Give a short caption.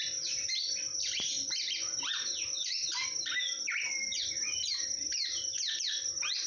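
Caged songbirds chirping and singing in rapid, overlapping phrases, among them a black-naped oriole kept as a trained singing bird. A steady high-pitched tone runs under the birdsong.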